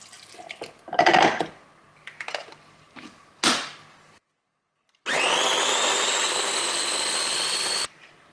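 Milk and chestnuts poured from a saucepan into a plastic chopper bowl, with a splash and a few knocks. Then a Ninja mini chopper's motor runs for about three seconds, its whine rising in pitch as it spins up, grinding the warmed chestnuts in milk, and stops suddenly.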